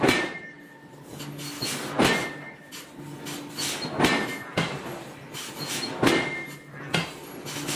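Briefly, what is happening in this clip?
Heavy forging ram driving a bowl-shaped punch down into a steel billet.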